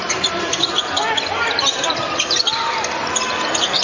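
A basketball dribbled on a hardwood court in an arena, over a steady murmur of crowd voices with scattered sharp knocks and brief shouts.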